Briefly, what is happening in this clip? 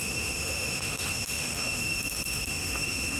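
Steady high-pitched drone of insects, with a few sharp scattered clicks.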